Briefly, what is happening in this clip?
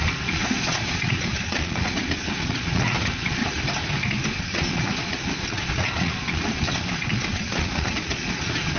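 Automatic hose clamp making machine running: a steady hiss with a dense scatter of small mechanical clicks and clatter, level throughout.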